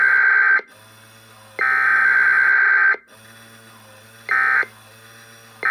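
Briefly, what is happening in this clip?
SAGE 1822 EAS ENDEC sending a Required Weekly Test through its speaker.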